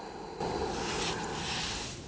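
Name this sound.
breathing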